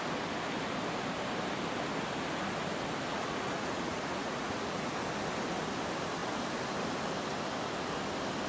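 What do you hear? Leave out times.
Fast mountain river rushing over rapids, a steady whitewater noise.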